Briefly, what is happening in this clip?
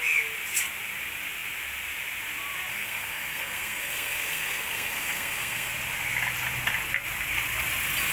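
Busy street-food stall ambience: a steady hiss, indistinct background voices and a few light clicks.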